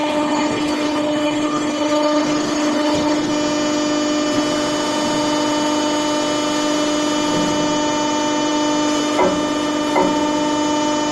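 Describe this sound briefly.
Steady hum with several even overtones from the idling CNC hydraulic guillotine shear's motor and hydraulic pump.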